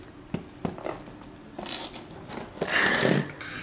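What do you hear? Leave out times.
A bunch of metal keys on a ring jangling and scraping against a taped cardboard box, in short irregular bursts with scattered clinks, as they are jabbed at the packing tape to try to open it.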